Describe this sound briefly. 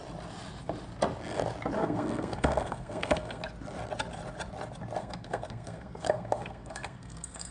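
Hand screwdriver unscrewing the wiper-blade screws of a plastic laser-printer drum unit: many small clicks, scrapes and short rasps of the screwdriver and the plastic cartridge being handled.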